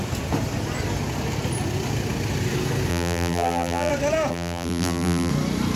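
Street traffic: a motor vehicle engine runs steadily under people's voices, with a short raised voice about three and a half seconds in.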